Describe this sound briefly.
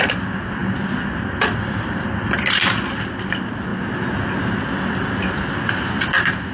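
Irregular clicks and snaps of pliers and small hand tools working an electrical wire at a water pump's terminal box.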